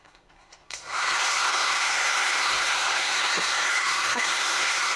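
Handheld hair dryer switched on with a click about a second in, then blowing steadily, a loud even rush of air with a faint high whine.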